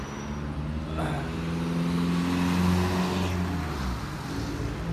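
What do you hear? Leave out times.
Road traffic passing on a city street, with a steady mix of engines and tyres.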